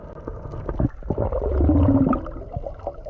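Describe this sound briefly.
Water gurgling and sloshing close to the microphone, with scattered clicks and knocks and a few louder bubbling surges that drop in pitch.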